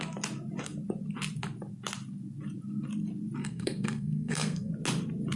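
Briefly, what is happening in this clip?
A person chewing food close to the microphone, with many sharp wet clicks and smacks of the mouth and lips over a low rumble.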